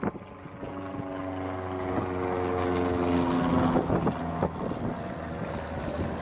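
Single-engine light propeller plane flying low overhead. The engine drone grows louder as it approaches, is loudest about halfway through, then eases off as it passes, its pitch dipping slightly. Some wind buffets the microphone.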